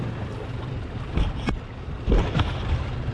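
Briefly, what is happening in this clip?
A boat's engine running steadily at low revs, with wind noise on the microphone.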